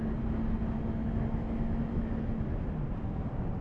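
Suzuki GSX-R600 sportbike cruising at a steady moderate speed: its engine hum under heavy wind and road rumble on the microphone. The steady engine note fades about two-thirds of the way through.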